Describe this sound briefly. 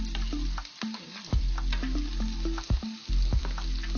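Diced onion and chopped chilies sizzling in hot oil in a wok, with a spatula stirring and clicking against the pan.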